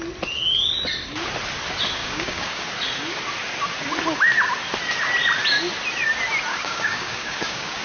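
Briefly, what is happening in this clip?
Forest birds calling.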